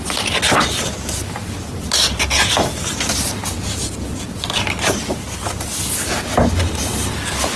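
Pages of a hardcover book being turned by hand: soft, faint paper swishes and rustles several times, with one short soft thump about two-thirds of the way through.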